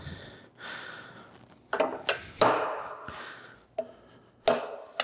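Hammer striking a transfer punch set in an electric motor's mounting-foot holes, marking the hole centres on the metal motor mount below: about six sharp metallic taps at uneven spacing, starting about two seconds in, each with a short ring.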